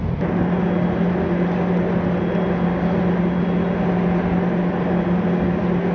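Steady low machinery hum aboard a moored warship, starting about half a second in and holding one unchanging pitch.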